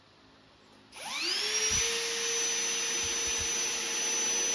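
Cordless drill driving a screw into the corner of a poly beehive super. The motor whines up to speed about half a second in, runs steadily for about four seconds, then stops suddenly.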